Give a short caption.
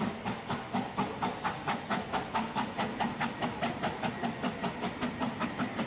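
Narrow-gauge steam locomotive pulling away with heavy exhaust chuffs.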